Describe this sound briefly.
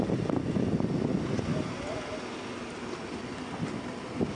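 Wind buffeting the microphone in uneven gusts.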